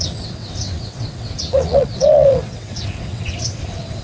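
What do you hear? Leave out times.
A dove cooing in short, evenly repeated coos.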